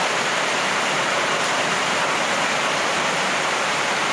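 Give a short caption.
Heavy rain pouring steadily, a loud, even hiss of drops splashing on a concrete path, gravel and tree leaves.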